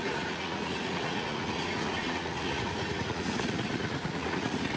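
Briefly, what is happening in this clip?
Express train hauled by a WAP-7 electric locomotive running past at about 105 km/h.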